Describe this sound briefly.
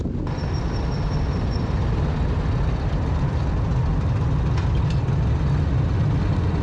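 V-twin cruiser motorcycle running at road speed, its engine mixed with steady wind and road noise on a bike-mounted camera.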